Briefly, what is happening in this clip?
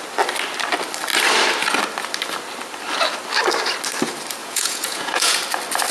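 Cardboard retail box with a glued top flap being pried and torn open by hand: scraping and crinkling.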